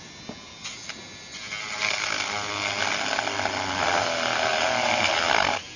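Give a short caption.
Dremel rotary tool grinding into the edge of a plastic trim cover, its motor whining over the grinding noise.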